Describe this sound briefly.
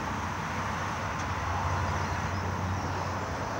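Distant refuse lorry's diesel engine running, a steady low hum under a broad noise that swells and eases, mixed with passing road traffic.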